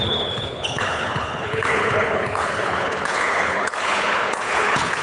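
A referee's whistle blows one steady note, ending about half a second in. Then come a few sharp volleyball hits and players' shouts echoing in a sports hall.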